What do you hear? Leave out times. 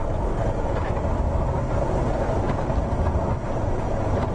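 Steady, loud rumble aboard a cargo ship ploughing through storm seas: the ship's running noise mixed with wind and breaking waves, with light rattling through it.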